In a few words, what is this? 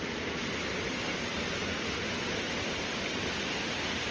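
river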